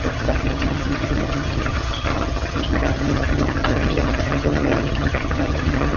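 Pork chops simmering in water in a skillet: a faint steady bubbling with many small pops and crackles, over a low hum.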